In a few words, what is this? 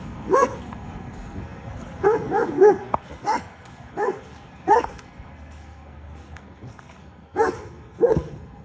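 dog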